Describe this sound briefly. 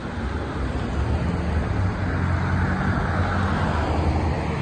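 Street traffic: cars passing close by with engine rumble and tyre noise.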